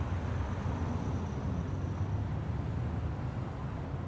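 Steady low rumble of distant road traffic, an unbroken urban night ambience with a faint high whine that fades out about halfway.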